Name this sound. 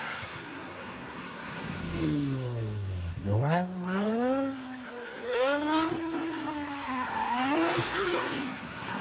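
car engine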